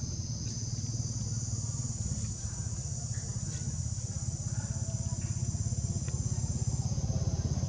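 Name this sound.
insects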